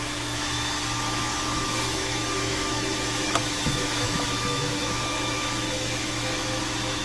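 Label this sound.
machine hum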